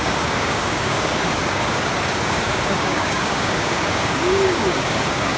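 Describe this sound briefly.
Fast creek water rushing over rock slabs: a steady, even wash of noise.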